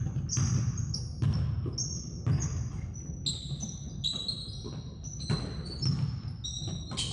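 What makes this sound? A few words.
basketball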